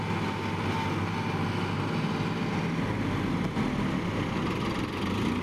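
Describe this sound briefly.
Diesel engines of two Farmtrac tractors running hard as one tows the other, stuck in deep mud with a rotavator attached, on a chain.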